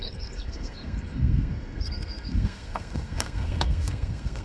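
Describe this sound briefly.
Small birds chirping in several quick clusters of short, falling notes, over a low, uneven rumble.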